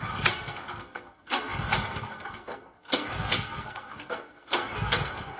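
Champion portable generator's single-cylinder engine being cranked with the recoil pull-starter four times, each pull a sharp start followed by a fading whir, without the engine firing. The engine won't start because of a carburetor fault, a gunked-up main jet.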